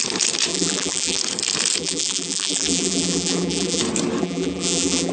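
A metallised foil pouch and a clear plastic sleeve crinkling and tearing as they are pulled open by hand. There is a dense run of crackles for about the first three seconds, then softer rustling.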